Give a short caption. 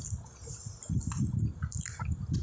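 Close-miked wet eating sounds: soft, irregular chewing and lip-smacking of a mouthful of rice, with sharp little mouth clicks.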